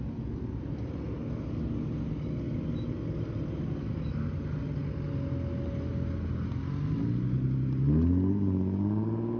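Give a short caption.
Traffic of cars and trucks running at low speed.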